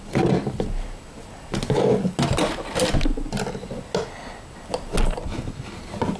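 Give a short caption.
Plastic LEGO bricks clicking and clattering as small pieces are picked from a loose pile and pressed together by hand: irregular taps and clicks, with a couple of longer rustles.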